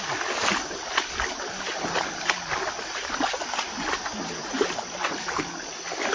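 Water splashing and sloshing in a shallow river, with irregular small splashes every second or so, over a steady high tone.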